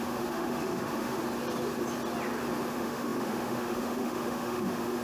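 Steady low hum and hiss of room noise, with a few faint clicks and rustles as a VHS tape and its case are handled.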